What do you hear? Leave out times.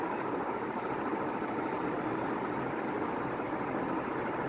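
National F560A1 56-inch industrial ceiling fans running at speed: a steady rush of moving air. The bearings are freshly greased, so the fans run smoothly without bearing noise.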